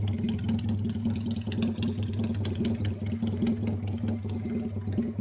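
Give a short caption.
Benelli Patagonian Eagle 250's 250cc two-cylinder engine idling steadily through an aftermarket free-flow exhaust, a loud, even exhaust note.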